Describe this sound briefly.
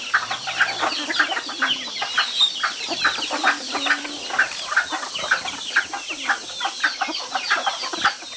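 A flock of hens and roosters feeding on scattered grain: dense, rapid pecking and clucking.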